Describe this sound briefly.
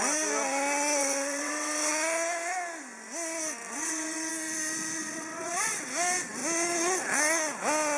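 Small two-stroke nitro engine of a radio-controlled car revving up and down again and again as it is driven around, with short rising whines and drops in pitch.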